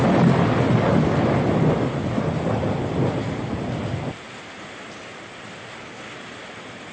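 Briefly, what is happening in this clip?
Steady rain falling.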